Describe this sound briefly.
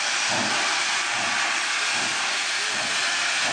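Steam locomotive letting off a loud, steady hiss of escaping steam.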